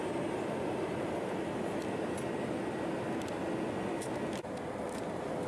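Steady drone of an airliner's cabin noise from a window seat: jet engines and airflow. Near the end it is cut off abruptly and picks up again straight away, as the plane is back on the ground.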